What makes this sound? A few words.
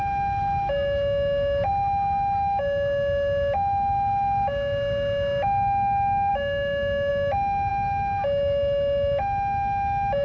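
crossing alarm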